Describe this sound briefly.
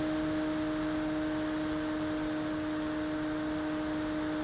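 Skyhunter RC plane's electric motor and propeller running hard, heard up close from a camera on the airframe: a loud, steady high-pitched whine holding one pitch through the takeoff and climb.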